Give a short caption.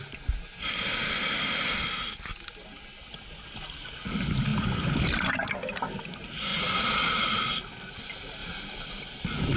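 Scuba regulator breathing underwater: a hissing draw on each inhale.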